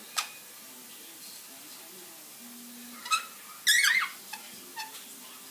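Budgerigars chirping: a couple of short sharp chirps at the start, a louder, rougher chatter of calls a little past the middle, then a few brief chirps near the end.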